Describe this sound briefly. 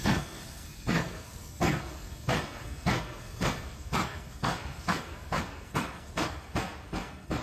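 Steam locomotive 3801, a NSW C38 class Pacific, starting away with a train: a brief hiss of steam.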